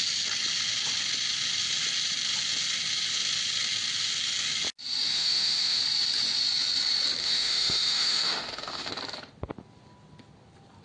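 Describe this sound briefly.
Battery-powered toy train engines on plastic track, pushed nose to nose against each other: a steady whirr of small motors and gears under load, with rattling and clicking on top. The sound breaks off abruptly a few times, with short near-silent gaps between runs.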